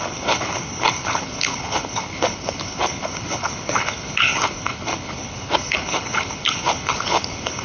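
Close-miked chewing of crisp fresh vegetables: irregular wet crunches and mouth clicks, with one louder sharp crack a little past halfway.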